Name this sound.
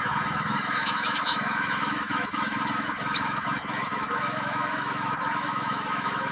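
orange-headed thrush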